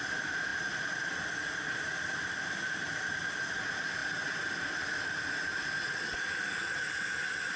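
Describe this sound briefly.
Hot-air balloon propane burner firing in one long continuous burn.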